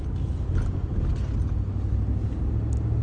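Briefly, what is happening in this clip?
Low road rumble inside a moving vehicle's cab, with a few faint clicks.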